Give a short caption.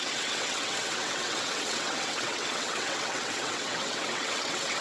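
Chicken pieces sizzling in hot oil in a large nonstick frying pan, a steady hiss.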